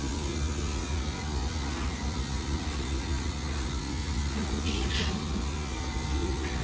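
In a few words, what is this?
electric hum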